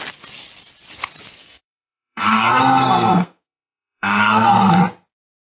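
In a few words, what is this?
animal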